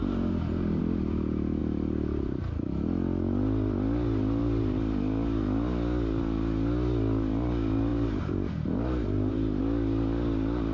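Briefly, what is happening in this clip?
Yamaha WR250R's single-cylinder four-stroke engine running while the bike is ridden.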